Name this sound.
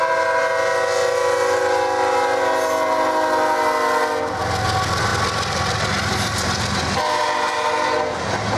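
train horn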